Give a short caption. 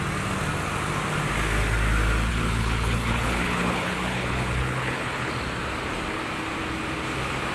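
Sinotruk tractor-trailer driving past at close range.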